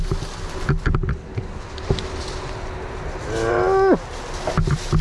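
A long, strained, moo-like groan from a person heaving at a fallen log, its pitch dropping away at the end, about three and a half seconds in. Around it are scattered knocks and rustling as the log and brush are handled.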